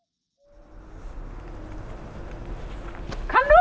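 A low, steady outdoor background rumble fades in after a moment of silence. Near the end a dog gives one short whining yelp that rises and falls in pitch, the loudest sound here.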